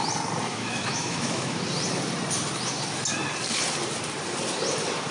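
Outdoor ambience with a bird repeating a short rising note about once a second. A single sharp click comes about three seconds in.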